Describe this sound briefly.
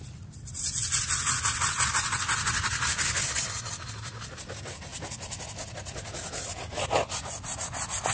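A brush scrubbing a weathered stone headstone, in many short scratchy strokes.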